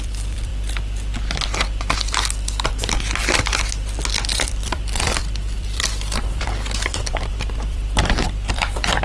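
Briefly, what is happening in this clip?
A homemade paper sticker being peeled off its backing paper: irregular crackling and crinkling of paper and tape in two spells.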